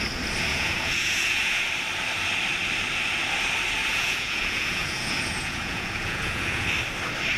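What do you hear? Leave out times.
Helicopter flying overhead, heard from a person hanging on a longline beneath it: a steady, loud rush of rotor and turbine noise mixed with wind buffeting the helmet-mounted microphone.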